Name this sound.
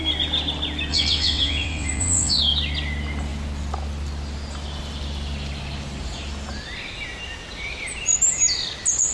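bird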